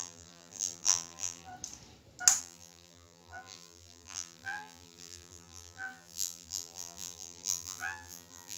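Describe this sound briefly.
Two African grey parrots cracking seeds from a hand in their beaks: a run of sharp, irregular clicks and crunches, with short soft squeaky calls between.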